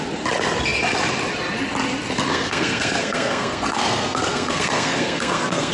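Pickleball paddles striking the hard plastic ball in rallies, a string of sharp pops that come quicker from about three seconds in, mixed with pops from neighbouring courts in a large indoor hall.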